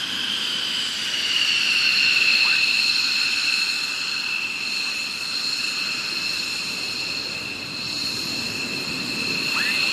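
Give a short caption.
F-15E Strike Eagle's twin turbofan engines whining at taxi power: two steady high-pitched tones that waver slightly over a rushing hiss, swelling gently a few times as the jet moves.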